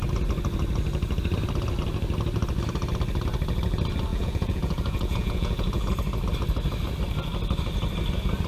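Single-cylinder engine of a Honda Fourtrax ATV running steadily in a fast, even pulse while the quad sits deep in muddy water.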